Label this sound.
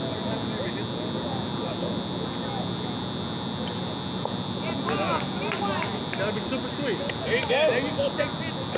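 voices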